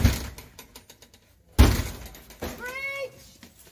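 Handheld police battering ram striking a house's front door twice, about two seconds apart, each a sharp bang with a short ringing tail, as the door is forced open. A high-pitched shout follows near the end.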